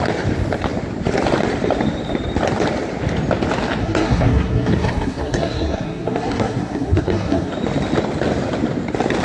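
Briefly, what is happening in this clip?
Lunar New Year fireworks going off all around, a dense rolling patter of distant bangs and pops that never lets up.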